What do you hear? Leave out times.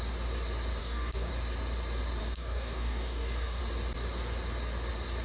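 Plastic clicks from an Insta360 X3 camera as its battery is pushed in and the battery door closed.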